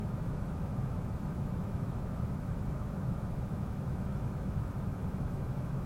lemmer, vuurtorenweg: marina - the city, the country & me: marina berth
mechanical (hydraulic?) noise of a concrete factory (diagonally opposite) with echo
the city, the country & me: june 20, 2011
Lemmer, The Netherlands, 20 June